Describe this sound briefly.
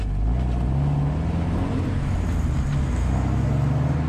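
Toyota MR2 AW11's 4A-GE four-cylinder engine and exhaust running loudly as the car accelerates, the engine note climbing in pitch.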